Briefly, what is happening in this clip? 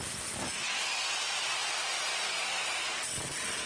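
Electric demolition hammer with a chisel bit running continuously, chipping the surface of a concrete wall.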